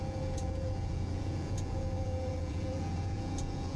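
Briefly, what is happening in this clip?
Steady low drone of a Multidocker material handler's power unit and hydraulics, heard from inside its cab as the grapple is lowered onto stacked pulpwood.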